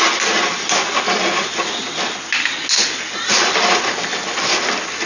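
Light scraping and a handful of sharp metal clicks as a hex key works the pad adjusters of an MCP brake caliper half held in the hands, the loudest click about three seconds in.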